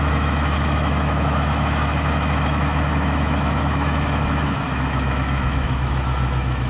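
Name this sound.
tractor engine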